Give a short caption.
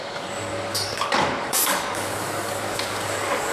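Car-body assembly line machinery.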